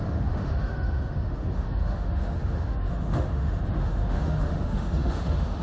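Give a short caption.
Freight train's autorack cars rolling past: a steady, low running noise of steel wheels on rail.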